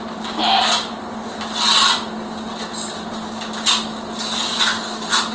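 Paper being handled and torn as a red envelope is opened by hand: about six short, irregular rustles.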